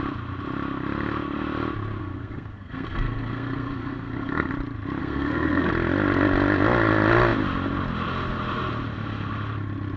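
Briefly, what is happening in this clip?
140cc pit bike's single-cylinder engine being ridden on a dirt track, its pitch rising and falling as the rider opens and closes the throttle.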